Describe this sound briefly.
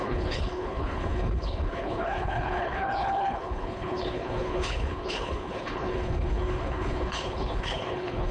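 A small motor scooter's engine running with a steady hum over low rumbling road noise.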